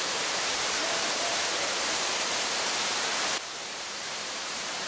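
Heavy rain pouring down on coconut palms, a steady hiss. It drops suddenly a little past halfway and builds back up.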